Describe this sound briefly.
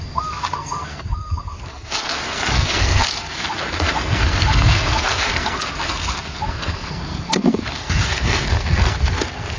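Wind buffeting the microphone in low rumbling gusts.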